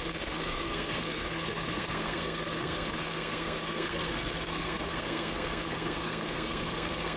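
Biscuit dough sizzling in hot butter in a cast-iron skillet: a steady frying hiss.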